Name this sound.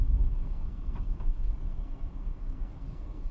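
car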